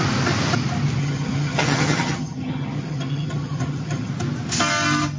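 Road traffic passing close, with a steady low engine hum. A vehicle horn sounds twice, each blast about half a second long, near two seconds in and again near five seconds in.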